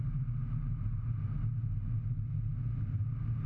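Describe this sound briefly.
Boat's outboard motor running steadily as the skiff moves across shallow water, with wind rushing over the microphone.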